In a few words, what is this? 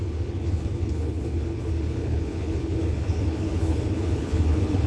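train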